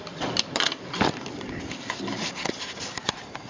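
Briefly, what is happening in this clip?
Irregular knocks and scrapes of something being handled.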